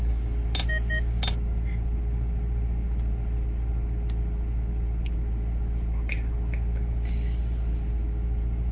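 Maserati GranTurismo engine idling, a steady low rumble heard inside the cabin. A couple of short touchscreen beeps from the head unit about a second in.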